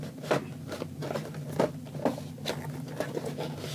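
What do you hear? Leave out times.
A webcam's cardboard retail box being handled and opened: scattered light taps and clicks as it is turned over in the hands, over a low steady hum.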